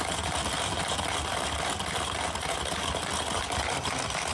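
Hungry frog marble game being played flat out: several players hammering the plastic frog levers, a fast, continuous plastic clatter of snapping frog mouths and rattling marbles.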